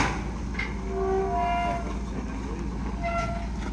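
Hinged steel loading ramp of a semi-trailer being swung down by hand: a sharp metal clang at the start, then the ramp's hinges squeal for about a second, with a shorter squeal near the end.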